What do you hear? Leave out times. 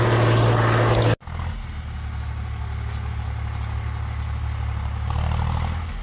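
HMT 3522 tractor's diesel engine running under load, pulling a fully loaded trolley through soft ploughed ground.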